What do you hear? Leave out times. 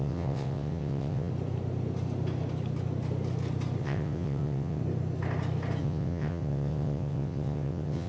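Room tone of a large hall with a standing crowd: a steady low hum, with scattered small knocks, shuffles and footsteps.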